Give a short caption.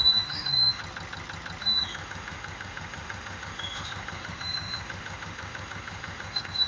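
Zetor 25A tractor's two-cylinder diesel engine running steadily while it powers a pole lift. Short high squeaks come and go over it a dozen or so times, and these are the loudest sounds.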